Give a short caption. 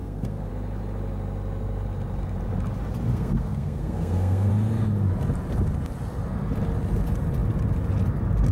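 Car being driven along a road and slowing to a stop.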